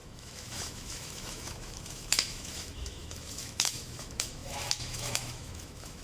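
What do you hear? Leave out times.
Plastic bubble wrap being handled and squeezed: continuous crinkling with a dozen or so sharp, irregular crackles and pops.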